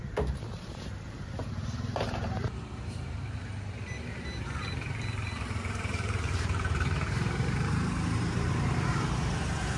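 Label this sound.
vehicle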